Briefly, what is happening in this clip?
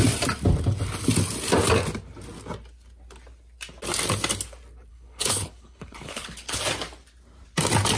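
Home cooking sounds in short cut-together clips.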